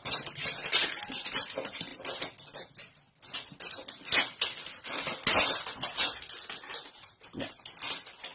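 Thin plastic shrink wrap crinkling and rustling in short irregular bursts as it is torn and peeled off a cardboard smartphone box.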